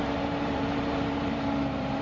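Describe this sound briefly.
Caterpillar C7 diesel engine of a Sandvik DX680 crawler drill rig running steadily at constant speed.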